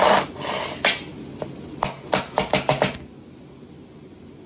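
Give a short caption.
Hand-operated plastic onion chopper being worked with diced onion inside.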